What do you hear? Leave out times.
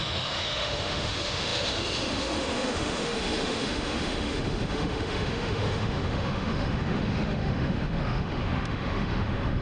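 Boeing 777-300ER's two GE90-115B turbofans on final approach, passing low overhead.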